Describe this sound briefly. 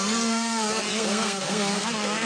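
Several dirt bike engines revving as the bikes ride past close by. One engine holds a steady high note while the others rise and fall over it.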